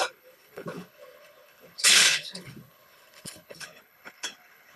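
Metal utensil clinking and knocking against a steel cooking pan as leafy greens are stirred, a few separate clinks with one louder scrape a little over one and a half seconds in.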